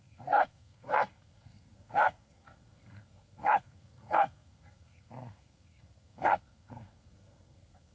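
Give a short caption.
Wire-haired fox terrier barking: about a dozen short, sharp single barks at uneven intervals, often in quick pairs, with a few fainter barks.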